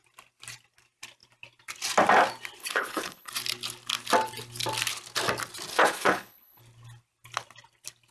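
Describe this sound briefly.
Dry phragmites reed stalks rustling and crackling as they are handled and bundled, with twine pulled and wrapped around them. It comes in irregular spells with sharp clicks.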